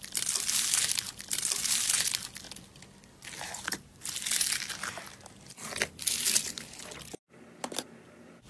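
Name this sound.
slime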